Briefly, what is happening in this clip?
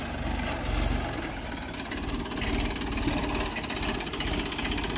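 Tractor diesel engine running steadily under load while pulling a mounted tine plough through dry soil.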